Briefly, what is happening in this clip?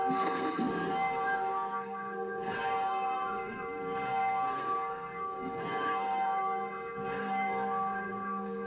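Church bells ringing, struck over and over, each stroke ringing on into the next.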